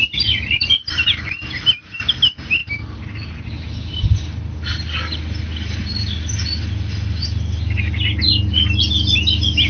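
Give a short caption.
Wild birds chirping and singing in bursts of quick high chirps.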